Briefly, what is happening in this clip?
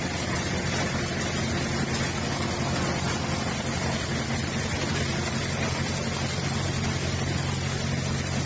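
Diesel-driven mobile impact crusher plant running: a loud, steady engine drone under the rough noise of the crusher working.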